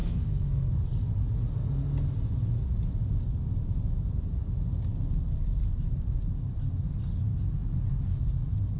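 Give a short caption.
Toyota Corolla's four-cylinder engine over a steady low rumble of road noise.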